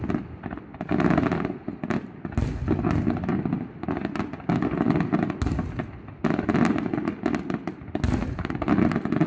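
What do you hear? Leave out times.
Aerial fireworks display: a rapid barrage of shell bursts, many bangs overlapping with crackle, broken by a few brief lulls.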